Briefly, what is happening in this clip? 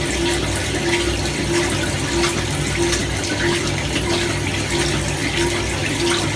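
1976 Hoover 620 top-loading washer agitating a load: water and clothes sloshing in the tub over a steady motor and drive hum with a faint regular pulse.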